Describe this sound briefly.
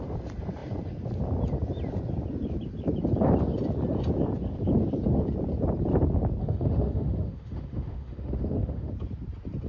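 Wind buffeting the phone's microphone: a loud, gusting rumble that swells and fades over and over.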